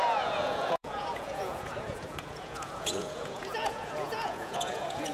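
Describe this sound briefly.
Voices of players and onlookers calling out over a hard-surface football pitch, with several sharp thuds of the ball being kicked.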